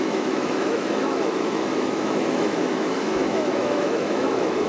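Several small engines of a large radio-controlled Spruce Goose (Hughes H-4 Hercules) flying-boat model running together in a steady drone, with crowd voices murmuring over it.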